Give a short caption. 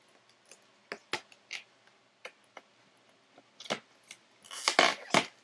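Scissors cutting and scraping at a cardboard mailer and its packing. Irregular sharp snips and clicks.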